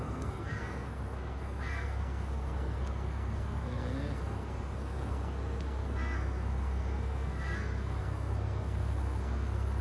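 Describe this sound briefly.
A crow cawing several times in short calls, over a steady low rumble.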